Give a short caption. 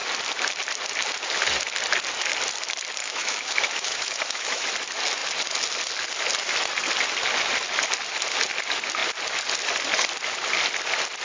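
Chicken pieces frying in oil in a pan over a wood fire.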